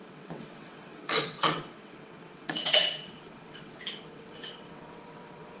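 Kitchen clatter: utensils and jars knocked and set down on a wooden cutting board, a handful of separate knocks and clinks, with the loudest a little after two and a half seconds in and again near the end.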